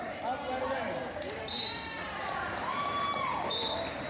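Coaches and spectators shouting instructions in a gym, one voice holding a long shout about three seconds in, with dull thumps of bodies on the wrestling mat underneath.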